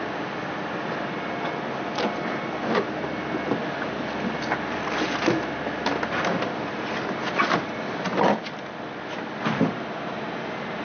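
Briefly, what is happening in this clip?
Wheelie bin being stuffed and trodden down: scattered knocks, crackles and scrapes as large white sheets are forced in and stamped on, over a steady background hiss.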